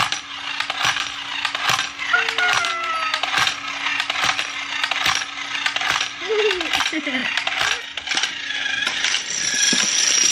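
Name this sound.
toy train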